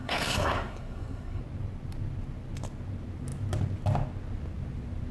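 Small phone display parts being handled on a desk: a short rustling scrape about half a second long near the start, then a few light clicks and taps from parts and steel tweezers, the sharpest about four seconds in.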